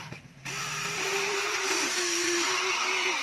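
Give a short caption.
Electric motors of a toy remote-control excavator whining as it swings and works its boom and bucket, the pitch changing with each movement.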